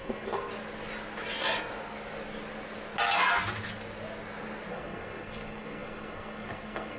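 Stainless-steel lid and steamer pot clanking and clattering as the steamer is covered and then uncovered, with the loudest clatter about two and a half seconds in. A faint, steady low hum runs underneath.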